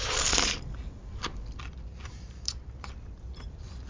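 A person eating or drinking from a bowl held to the mouth: one short, loud, noisy burst at the very start, then faint scattered clicks.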